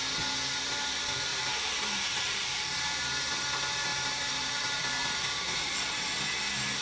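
Wood lathe spinning a long wooden spindle, a steady high whirring hiss, as a hand-held turning chisel shaves the wood.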